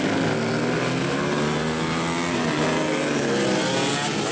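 Two-stroke Yamaha F1ZR road-race motorcycles with racing exhausts revving hard as they pass. Several engine notes overlap, their pitch rising and falling.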